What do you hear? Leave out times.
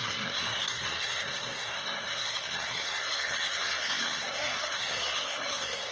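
LEGO Duplo Intelli-Train locomotive running around its plastic track, its small battery motor and gears whirring steadily.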